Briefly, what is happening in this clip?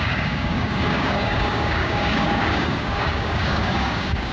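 Boeing 737 jet engines at takeoff thrust, a steady jet roar as the airliner runs down the runway, lifts off and climbs away.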